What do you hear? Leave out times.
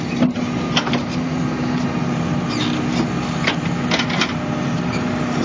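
New Holland Kobelco E80B midi excavator's diesel engine running steadily under working load as it digs. Scattered short clanks and knocks come from the bucket working in stony soil.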